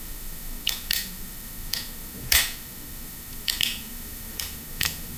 Sound effects > Other mechanisms, engines, machines
Pen clicks
just a pen clicking to various intensities/durations
pen, click, button